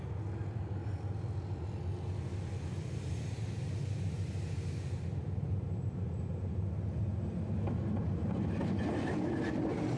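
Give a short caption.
Railway wagon wheels rolling along the rail right at the lens, over a steady low drone.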